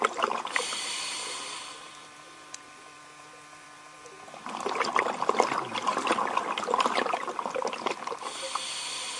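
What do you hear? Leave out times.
A scuba diver breathing through a regulator underwater.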